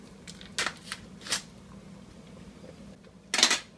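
Foil wrapper of a block of cream cheese crinkling as it is slit open with a knife and peeled back: a few short crinkles, then a louder crinkle near the end.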